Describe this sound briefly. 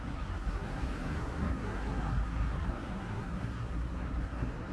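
Road traffic.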